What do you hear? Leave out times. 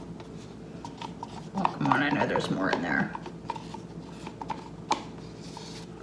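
Light clicks and taps of plastic paint cups and stir sticks being handled while acrylic paint is layered into the cups, scattered through the whole stretch.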